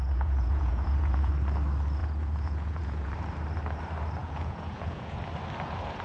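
Low rumble of a pickup truck driving slowly past, growing fainter after the first couple of seconds, with scattered faint ticks and a thin, steady, high-pitched insect buzz.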